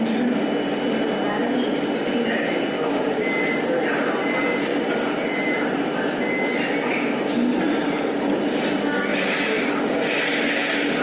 Dinner at the Apang Noodles Bar，Chunxiulu street - Sound diary 20210921
北京市, 中国